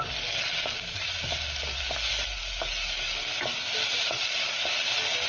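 Grated garlic and ginger sizzling steadily in hot olive oil in a stainless-steel saucepan, stirred with a wooden spoon that knocks and scrapes against the pan several times, the sharpest knock about a third of half a second in.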